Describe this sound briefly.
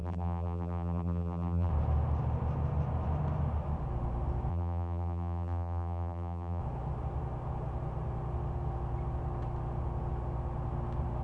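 Scania Omnicity bus's diesel engine heard from inside the passenger saloon, running as the bus drives.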